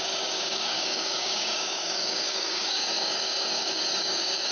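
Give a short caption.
Butane soldering iron with its tip removed, used as a hot-air torch, hissing steadily as it heats the drone's plastic prop guards to reshape them.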